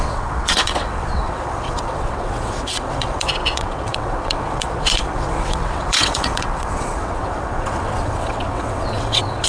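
Shock-corded metal leg sections of a camping cot clicking as they are pulled apart, flipped and snapped back together: a few sharp clicks, the loudest about six seconds in.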